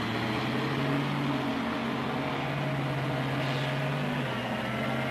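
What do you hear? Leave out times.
Engine of a large coal haul truck running, its pitch stepping up and down several times as it changes speed.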